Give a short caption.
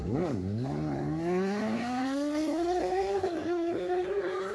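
Sport bike engine idling at a drag strip start line and revved in a few short blips.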